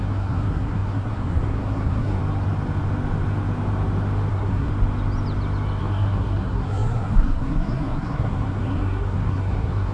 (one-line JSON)
{"title": "R. Actriz Palmira Bastos, Lisboa, Portugal - Spring will arrive, early bird activity", "date": "2021-02-16 05:01:00", "description": "Early morning sounds before sunrise, mainly birds\nSome machine noise also", "latitude": "38.75", "longitude": "-9.11", "altitude": "65", "timezone": "Europe/Lisbon"}